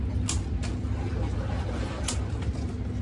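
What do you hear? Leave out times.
Hand pruning snips closing on a tomato stem.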